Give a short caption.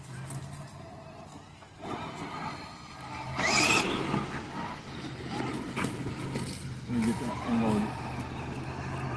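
Axial SCX6 Honcho radio-controlled rock crawler driving slowly.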